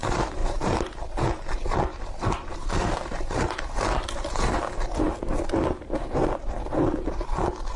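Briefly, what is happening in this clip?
A person biting and chewing chunks of compacted shaved ice close to the microphone: continuous, rapid crunching and crackling with no pause.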